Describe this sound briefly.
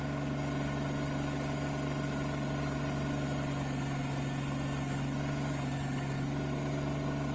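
Kubota BX25D sub-compact tractor's three-cylinder diesel engine running steadily at a constant speed while the backhoe is worked.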